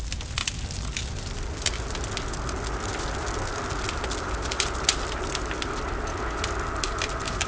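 Burning photographs crackling, with sharp pops scattered through, over a steady low rumble. About one and a half seconds in, a droning hum swells in beneath the crackle.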